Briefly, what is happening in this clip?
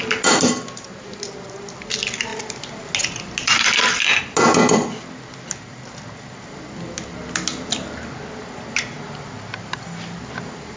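Eggs cracked against the rim of a ceramic bowl, among scattered clinks and knocks of crockery and a spoon on the dishes.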